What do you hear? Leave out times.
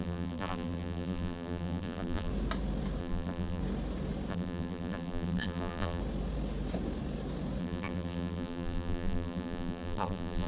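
Metal spoon clinking and scraping against a glass bowl while stirring flour, with scattered light clicks and two sharper knocks.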